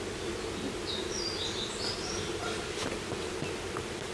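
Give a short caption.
Outdoor nature ambience.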